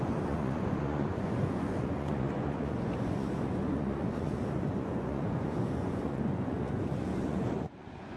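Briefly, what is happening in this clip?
Ocean surf breaking below, mixed with wind on the microphone: a steady rush.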